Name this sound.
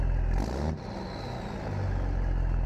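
diesel engine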